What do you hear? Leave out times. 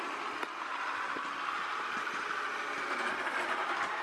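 Small electric slot-car motor in a TOMY toy boat, running on a single-cell LiPo and whirring steadily as it drives the boat's gear train. Its pitch drifts slightly up and down as the boat moves through the bath water.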